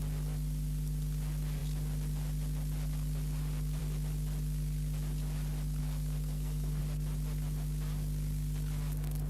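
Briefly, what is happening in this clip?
Steady electrical mains hum, a low buzz with a higher overtone above it, over constant hiss.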